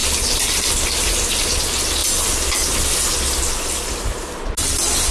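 Sliced onions and whole spices sizzling steadily in hot oil in a kadai, with a few sharp clicks of a steel perforated ladle against the pan as they are stirred. The sizzle breaks off for a moment near the end and starts again.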